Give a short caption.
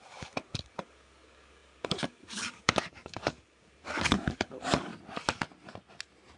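Handling noise on a phone's microphone: irregular clicks, knocks and rubbing as the phone is moved about and fingers brush over it.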